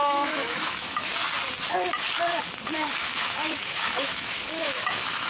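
Bok choy steam-frying in a non-stick frying pan, the liquid sizzling with a steady hiss, while a metal spoon stirs and turns the leaves, giving a few light clicks against the pan.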